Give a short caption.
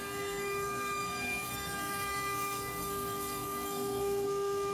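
S8 CNC nesting router's spindle running with a steady whine while its bit cuts parallel grooves into a green board.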